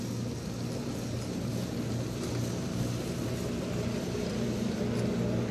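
Historic He 2/2 electric rack locomotive and its coaches running past on the 800 mm rack railway: a steady low drone from motors and rack gearing, over a running noise, growing a little louder.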